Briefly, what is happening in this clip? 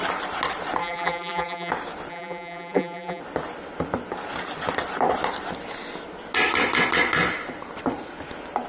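A spoon stirring thick batter in a stainless steel bowl, scraping and clicking against the metal sides as ginger beer is mixed in to make the batter smooth.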